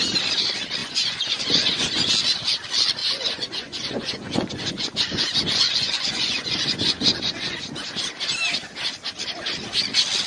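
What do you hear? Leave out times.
A large flock of gulls calling, with many short, high-pitched calls overlapping without a break.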